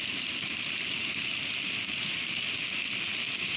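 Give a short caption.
Freezing rain pattering steadily: a constant hiss sprinkled with many fine ticks.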